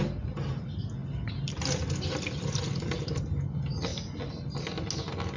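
Green engine coolant pouring from the opened radiator drain of a Yamaha NMAX 155 scooter into a plastic container, a steady stream of liquid splashing into the liquid already collected.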